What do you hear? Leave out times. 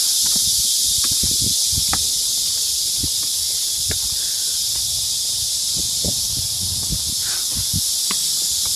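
A steady, high-pitched insect chorus droning from the trees, a cicada-like hiss.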